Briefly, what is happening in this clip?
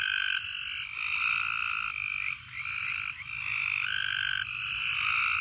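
A chorus of frogs calling on a summer night.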